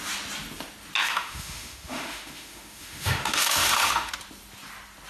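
Plastic toys and a plastic bag being dropped into a kitchen sink: one sharp knock about a second in, then a louder run of clattering and rustling around three to four seconds in.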